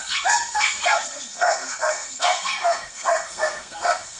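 Dog barking repeatedly and evenly, about two to three barks a second; the dog is a retired police K9, a Doberman–pit bull mix, worked on a man's arm after a bite command.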